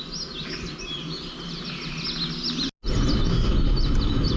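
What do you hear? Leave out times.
Small birds chirping and singing, many short quick calls overlapping.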